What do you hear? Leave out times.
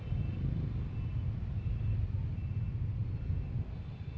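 Street traffic of cars and motorbikes: a steady low rumble throughout.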